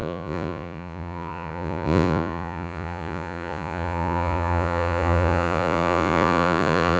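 Steady running noise of a moving vehicle heard from inside it, with a single knock about two seconds in and the rumble growing louder from about four seconds in.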